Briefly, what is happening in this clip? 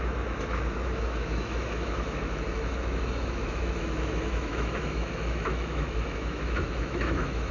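Caterpillar hydraulic excavators working together, their diesel engines running steadily with a low rumble, broken by occasional knocks and cracks of buckets digging and dumping mud and soil.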